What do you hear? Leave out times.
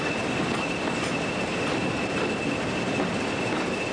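Steady running noise of a slow-moving train, heard through an open cab window.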